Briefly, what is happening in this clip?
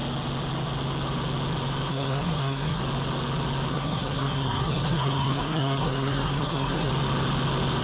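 Helicopter engine and rotor running in steady flight, heard from inside the cabin as a constant low drone.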